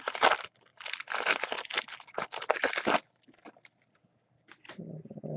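Crinkly plastic-foil wrapper of a baseball card pack being handled and torn open, a dense crackle for about three seconds that then stops. Near the end, a short low hum, like a voice.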